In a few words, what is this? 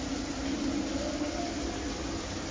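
running water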